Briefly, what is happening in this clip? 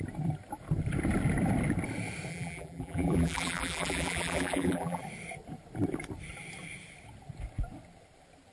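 Scuba breathing underwater: exhaled bubbles from a regulator in rumbling bursts.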